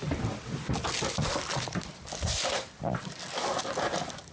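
Clear plastic mailing bag crinkling and tearing as a parcel is unwrapped by hand, with a few soft knocks from the cardboard box being handled.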